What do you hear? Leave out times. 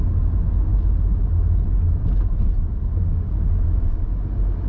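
A car driving on a city street, heard from on board: steady low engine and road rumble.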